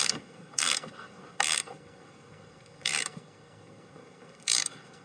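Socket ratchet wrench with a 10 mm socket tightening a car battery terminal clamp nut: five short bursts of ratchet clicking on the back-strokes, coming further apart toward the end.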